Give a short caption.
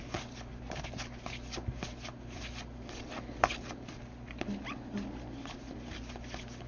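Trading cards being flipped through one at a time in the hands: faint, irregular soft clicks and slides of card against card over a low steady room hum.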